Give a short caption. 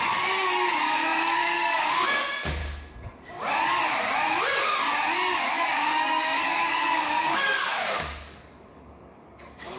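Small FPV quadcopter's motors whining in flight on broken propellers, the pitch wavering up and down with throttle.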